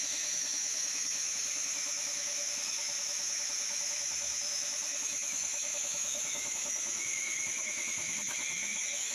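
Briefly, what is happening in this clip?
Primax 40-pés belt-driven piston air compressor with a 10 hp three-phase electric motor running steadily under power, with a constant high-pitched whine over the machine noise. It is running properly.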